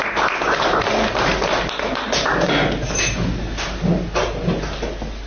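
Scattered clapping and clatter of things being handled on a table, with low talk among people.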